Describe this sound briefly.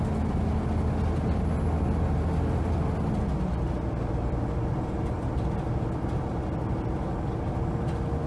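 Volvo B7TL double-decker bus on the move, heard from the rear of the lower deck: its 7-litre six-cylinder diesel and driveline running under way with road noise.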